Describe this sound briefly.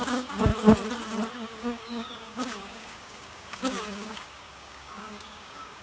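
Honeybees buzzing as they fly close past a wooden hive entrance.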